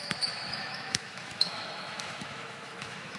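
Basketball shoes squeaking in short high chirps on a gym floor, with a few sharp thuds of the ball bouncing.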